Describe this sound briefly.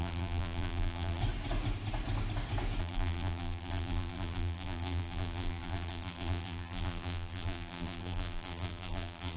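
El Camino's engine idling on a newly fitted Holley EFI at its first start, the idle hunting while the EFI self-learns.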